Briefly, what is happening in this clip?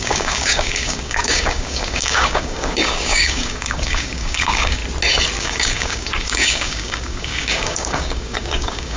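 Close-miked chewing and biting of a large mouthful of food, full of short sharp mouth clicks and smacks.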